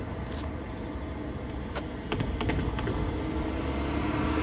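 Light rail tram running on a test run, its low rumble and hum building steadily towards the end as it draws nearer, with a few sharp clicks about one and a half to two and a half seconds in.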